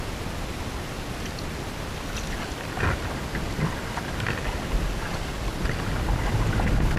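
Kayak paddling: a double-bladed paddle dipping into the water on alternate sides. Faint, irregular splashes and drips, mostly in the second half.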